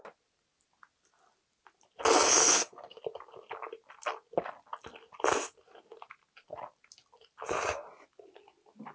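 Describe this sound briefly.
Person eating jjajang ramen.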